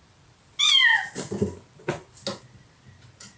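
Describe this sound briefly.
Young kittens meowing.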